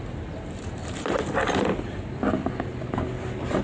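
Clear plastic packaging crinkling as it is handled, in a few sharp crackles, the loudest just over a second in and the last near the end.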